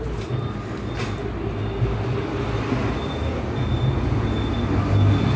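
Steady low background rumble with hiss, slowly growing a little louder, with a faint high tone that comes and goes and a couple of faint clicks early on.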